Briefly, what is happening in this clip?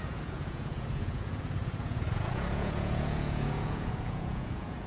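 Street traffic: motor vehicles running and passing close by over a steady low rumble.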